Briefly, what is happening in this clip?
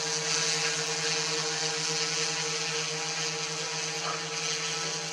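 Fixed-wing VTOL drone with four lift rotors flying overhead: a steady propeller buzz with several held tones, slowly fading as it moves away.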